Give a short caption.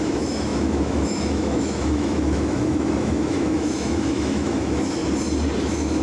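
MTR M-Train electric multiple unit running at speed through a tunnel, heard from inside the car: a loud, steady rumble of wheels on rail with high-pitched wheel squeals coming and going.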